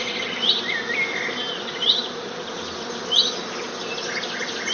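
Bees buzzing in a flowering linden tree: a faint, steady hum. A bird repeats a short, high, rising chirp about every second and a half.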